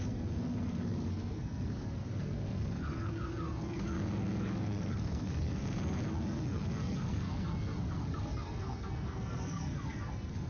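A group of motorcycles running and pulling away one after another, a loud continuous engine rumble. From about two and a half seconds in to near the end, a rapid series of short repeated beeps sounds over it.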